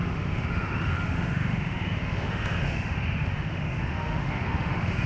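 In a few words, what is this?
siren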